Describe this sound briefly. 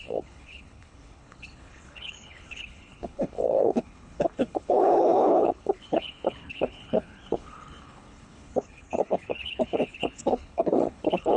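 Sanhuang hen clucking in a nest box: runs of short, low clucks.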